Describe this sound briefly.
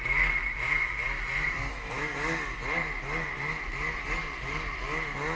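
A vehicle engine running on a ride, its pitch rising and falling again and again over a steady low rumble.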